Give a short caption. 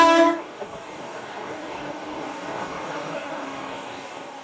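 A GWR passenger train sounds its two-tone horn as it runs through the station.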